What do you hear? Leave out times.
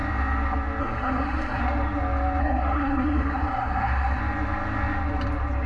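Renault Clio rally car's engine heard from inside the cabin at full stage pace, revving up and dropping back again and again as the driver shifts gears and lifts for corners.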